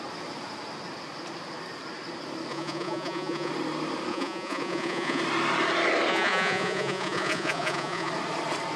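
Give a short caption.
A motor vehicle passing by.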